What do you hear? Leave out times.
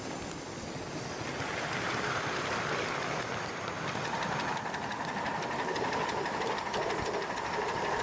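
Live-steam 2-8-2 Mikado scale locomotive running with its train on the rails.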